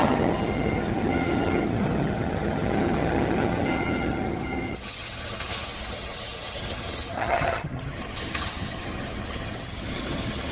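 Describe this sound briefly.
Wire-feed welding arc hissing and crackling steadily while weld is laid on a steel excavator bucket, in several long passes with short breaks between them.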